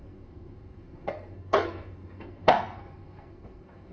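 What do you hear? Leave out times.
Kitchen cupboard doors and drawers being opened and shut while searching for a lunchbox.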